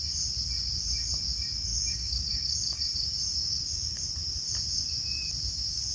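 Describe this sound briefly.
A steady, high-pitched chorus of insects such as crickets or cicadas, pulsing slightly, over a low rumble, with a few faint bird chirps.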